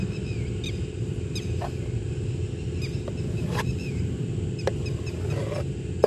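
A knife clicks sharply several times against a plate while cutting a steamed cake into pieces, the loudest pair near the end. Short high chirps of birds or insects and a steady low hum run underneath.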